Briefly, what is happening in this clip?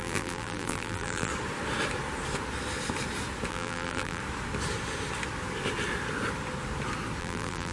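Footsteps on a paved path over a steady hum of outdoor background noise.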